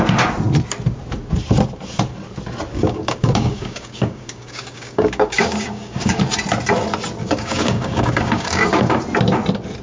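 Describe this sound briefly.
Irregular clicks, knocks and rustling as a flat plastic Sleek Socket plug and power cords are handled and plugged into a wall outlet and into the extension's three-outlet end.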